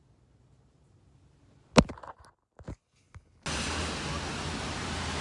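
A sharp click about two seconds in and a few softer clicks, then steady city street noise with a low traffic hum from about three and a half seconds in.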